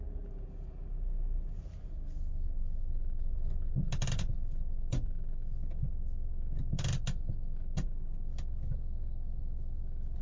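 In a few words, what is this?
car engine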